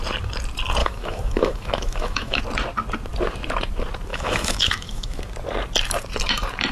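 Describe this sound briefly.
Close-up eating of cooked cat's eye snails: steady biting and chewing, with many irregular crunches and sharp clicks. The meat is firm and hard on the teeth.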